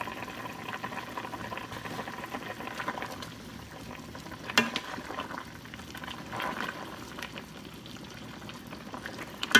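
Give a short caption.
A large stainless steel stockpot of Malaysian bak kut teh herbal soup bubbling steadily on the stove. A few sharp knocks sound over it.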